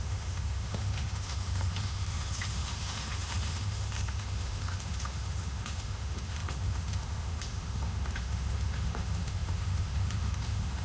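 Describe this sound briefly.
Batter-coated chicken wings deep-frying in hot oil in a pan: a steady sizzle with scattered crackles and pops.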